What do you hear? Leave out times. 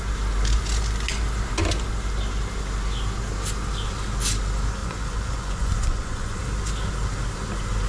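A knife peeling and trimming an onion by hand: scattered small clicks and crackles of the dry skin, over a steady low rumble.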